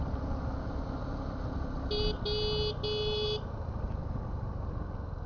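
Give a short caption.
Suzuki V-Strom 250 motorcycle engine running under load on an uphill ride.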